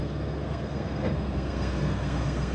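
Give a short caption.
Interior of a MAZ-105 articulated city bus under way: the diesel engine drones strongly with drive and road rumble.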